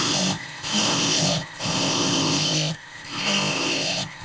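High-speed rotary carving handpiece grinding wood with a bur, in four passes of about a second each with short breaks between. Its pitch drops as the bur bites, under a hiss of cutting.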